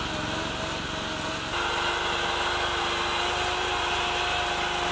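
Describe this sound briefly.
Single-cylinder 420cc Predator engine of a small home-built 4x4 truck running steadily under load as the truck drives along.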